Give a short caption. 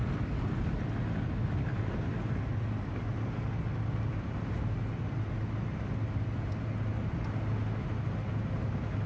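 Cabin noise of a Fiat Fiorino van under way: a steady engine hum with tyre and road noise.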